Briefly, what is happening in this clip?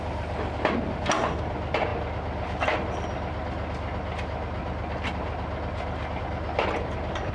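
Diesel engine of a ten-wheel dump truck idling steadily.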